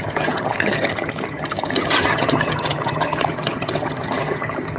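A spoon stirring chicken pieces coated in masala in a metal pot: wet squelching and scraping, with scattered clicks of the spoon against the pot.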